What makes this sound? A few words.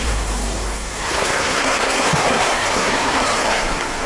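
ocean waves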